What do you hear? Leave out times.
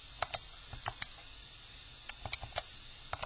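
Plastic keys of a TI-84 Plus graphing calculator being pressed one at a time to enter a function: about a dozen light, irregular clicks.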